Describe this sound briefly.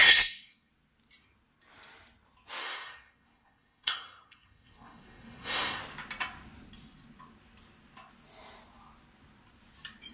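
Steel stand-frame parts being handled and fitted together by hand.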